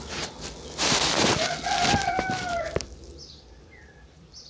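Rustling and knocks of a phone being handled and set in place, with a rooster crowing once about one and a half seconds in: a single drawn-out call that dips slightly at its end.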